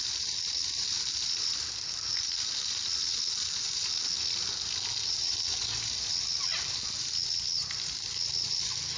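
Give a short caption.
Hose water spraying and hissing as it showers an elephant, over a steady high, pulsing trill.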